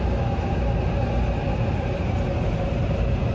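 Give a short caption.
Seoul Subway Line 6 train heard from inside the car as it pulls into the station: a steady low rumble with a faint steady whine over it.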